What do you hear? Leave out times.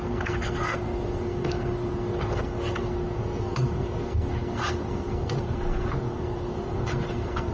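Eggs being handled and set one by one into a plastic egg holder and lifted from a paper pulp egg tray: irregular light taps and scrapes of eggshell on plastic and cardboard, over a steady background hum.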